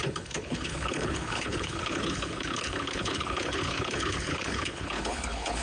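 Camper's tongue jack being worked to lower the coupler onto the hitch ball: a steady mechanical whir with many small clicks, rain falling throughout.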